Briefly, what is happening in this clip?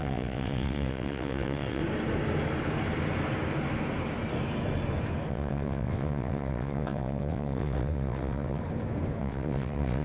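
Steady engine hum and tyre noise heard inside the cabin of an intercity bus driving on a wet road, with a few faint clicks and rattles. The engine note shifts a couple of times as the bus changes speed.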